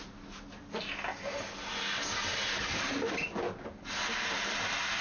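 Two people blowing hard into rubber balloons to inflate them: long rushing blows of breath, with a short break about four seconds in.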